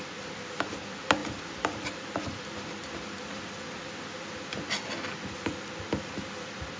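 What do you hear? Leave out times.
Kitchen knife chopping boiled pig heart into small cubes on a cutting board.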